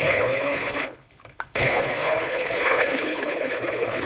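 Immersion blender running in a pot of cooked cranberry and strawberry jam mixture, pulsed to chop the fruit rather than puree it. It runs briefly, stops about a second in, then starts again and keeps going, its motor pitch shifting as the blades churn through the thick fruit.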